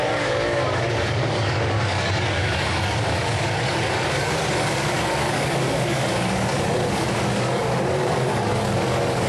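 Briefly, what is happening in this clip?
A pack of dirt late model race cars running laps together, their V8 engines making a loud, steady drone that rises and falls slightly as the cars pass.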